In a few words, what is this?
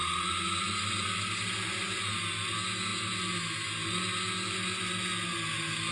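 drone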